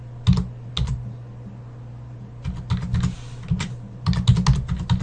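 Computer keyboard keystrokes as a short password is typed and then typed again to confirm it. A couple of single taps come first, then a short run of keys about three seconds in, and a quicker run near the end.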